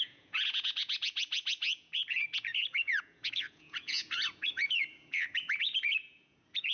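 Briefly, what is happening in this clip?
Red-whiskered bulbul singing: short, bright warbled phrases separated by brief pauses.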